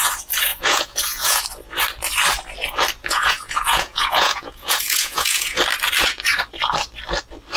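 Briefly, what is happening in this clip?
Crunching and chewing of frozen pink-and-green coloured ice, close to clip-on microphones: a dense run of crisp crunches.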